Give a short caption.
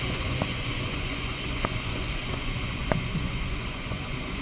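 Steady rush of airflow past a glider in flight, heard inside the cockpit.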